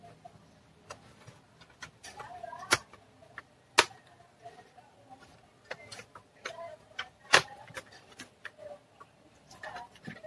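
Plastic clips of an Asus laptop's keyboard deck snapping loose as it is pried up with a plastic pick: scattered light clicks and scrapes, with three sharp snaps about 2.5, 3.5 and 7.2 seconds in.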